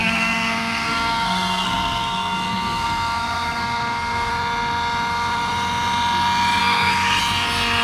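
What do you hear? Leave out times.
Radio-controlled model helicopter flying, its small two-stroke glow engine running at steady speed with a high whine and rotor noise. The pitch drifts up and down as it moves back and forth.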